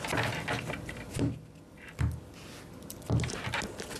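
A deck of tarot cards being shuffled by hand, heard as several short, irregular bursts of card rustle and snaps, with a duller knock a little after two seconds in.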